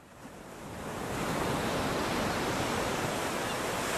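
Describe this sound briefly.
Ocean waves washing on a shore.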